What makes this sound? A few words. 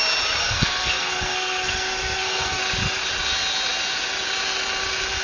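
model airplane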